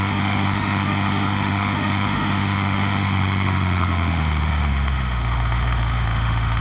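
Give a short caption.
BMW E70 X5 M's twin-turbo V8, breathing through Active Autowerke downpipes and a Meisterschaft GTC muffler with its valves open, cold-started.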